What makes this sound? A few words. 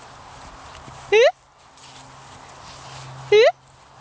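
human voice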